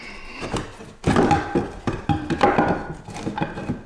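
A piece of timber knocking and scraping against floorboards and joists as it is slid and wedged into place under a lifted floorboard: a run of irregular hollow wooden knocks, thickest in the middle.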